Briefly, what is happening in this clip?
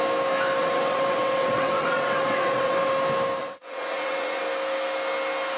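Steady hum and hiss with a few fixed tones.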